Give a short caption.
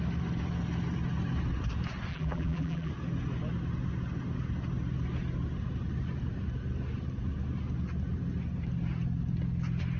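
Toyota Land Cruiser V8 engine idling steadily, a low even hum.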